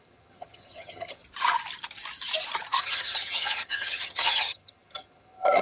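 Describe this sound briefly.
Metal camp mug being scrubbed and rinsed by hand in shallow lake water.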